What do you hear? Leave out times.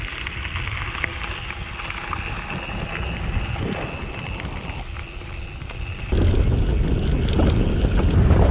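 Wind buffeting an action camera's microphone while a gravel bike rolls along a dirt road.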